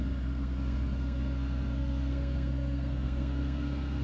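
Diesel engine of a log truck loaded with acacia logs, running steadily under load as it climbs a steep dirt slope.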